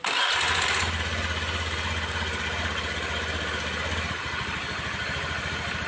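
Honda Spacy scooter's single-cylinder four-stroke engine starting with a short burst about a third of half a second in, then idling with its CVT cooling fan removed. It runs smooth, without the klak-klak clacking, which shows the rough noise came from the fan's worn, loose mounting boss. The idle settles slightly lower about three and a half seconds in.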